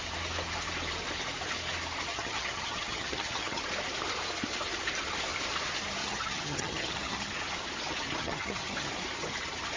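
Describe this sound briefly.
Steady trickle of running water, with no breaks or changes.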